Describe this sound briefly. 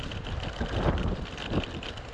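Ride noise from a three-wheeled Yimi S600 electric scooter: steady road and wind rumble with frequent short rattling knocks.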